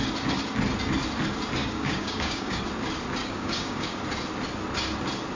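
Running footfalls striking the belt of a motorised treadmill in a steady rhythm, over the steady noise of the treadmill running.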